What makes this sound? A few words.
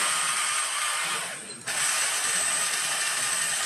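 power tool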